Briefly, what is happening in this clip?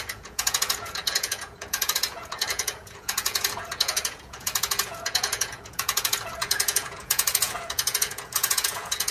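Hand-cranked come-along cable winch being ratcheted.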